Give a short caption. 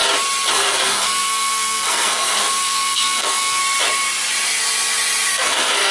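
Small hand-held cut-off tool running at speed with a steady high whine and a hiss, its abrasive disc grinding in short bites against a rusted washer on a seized fender bolt, cutting the washer off.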